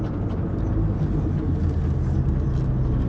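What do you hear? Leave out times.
Ford Excursion's 6.8-litre V10 gasoline engine heard from inside the cab while driving, its note rising under acceleration.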